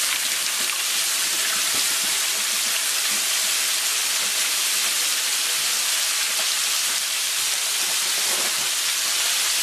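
Hot oil sizzling steadily in a twin-basket deep fryer as flour-coated chicken pieces fry, an even crackling hiss with no pauses.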